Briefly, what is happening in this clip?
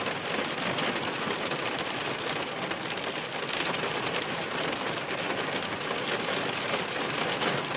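Steady rain falling on a surface: a dense, even hiss of many small drops striking.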